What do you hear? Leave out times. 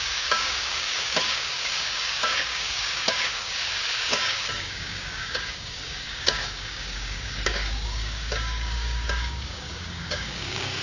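Chicken ovaries and green peppercorns sizzling as they are stir-fried in a metal wok, with a steady hiss.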